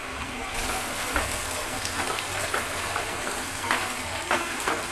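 Onion and spice masala sizzling in hot oil in a kadai while a wooden spatula stirs and scrapes through it. The sizzle gets sharply louder less than a second in.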